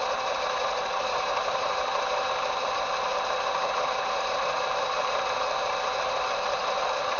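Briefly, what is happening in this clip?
Electric motor and gear train of a WPL B-1 1/16-scale RC military rock crawler truck whining steadily as it drives slowly, heard close up from a camera mounted on the truck.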